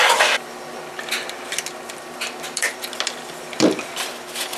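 The tail of a nylon cable tie being trimmed off with cutters and the plastic light housing handled on the bench: a brief rustle, then small clicks, a sharp snip a little over two and a half seconds in and a duller knock about a second later.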